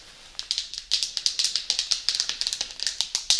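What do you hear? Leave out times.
Artificial flowers rustling and crinkling close to the microphone as long-nailed fingers brush and scrunch their petals and beaded stems.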